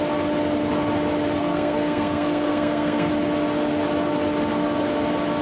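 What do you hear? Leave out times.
A steady machine hum over a hiss, with several steady whining tones and a few faint clicks.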